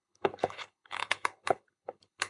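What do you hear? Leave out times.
Irregular clusters of sharp clicks and clacks from a hot glue gun, its trigger squeezed to lay glue onto the back of a circuit board.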